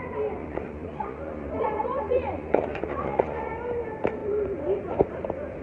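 Children's voices chattering and calling out during a soccer game, with several sharp thuds of the ball being kicked, the loudest a little before the end.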